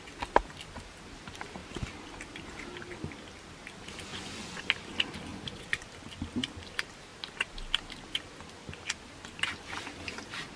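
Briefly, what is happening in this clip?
A cat chewing and licking raw meat and a raw chicken head from a bowl.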